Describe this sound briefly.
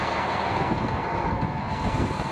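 Diesel engine of a 2008 International 7600 plow truck idling steadily.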